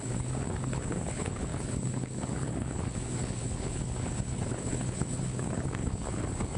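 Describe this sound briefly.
Model hexacopter's electric motors and propellers droning steadily, heard from the onboard camera, with some wind noise on the microphone.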